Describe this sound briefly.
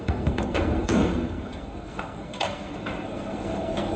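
Metal knocks and clinks as a milling-machine vise is tightened down to the table.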